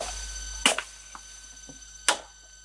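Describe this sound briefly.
A green bamboo pole being worked with a machete.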